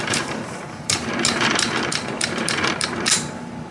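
Cleaning rod pushing a patch back and forth through the barrel of a Smith & Wesson Model 10 revolver to dry the bore after brushing: an irregular run of sharp clicks and scrapes.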